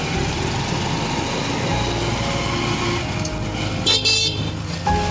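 A vehicle's engine runs with road and wind noise while it moves along a lane. A short horn toot sounds about four seconds in.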